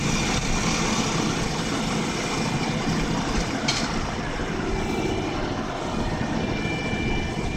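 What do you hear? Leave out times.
Volvo asphalt paver and a tipping dump truck running together while the truck feeds the paver's hopper: a steady heavy diesel engine noise.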